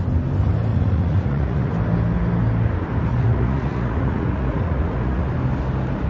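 Close road traffic: car engines running as cars move past on the street, with a low, steady engine note over a hiss of road noise.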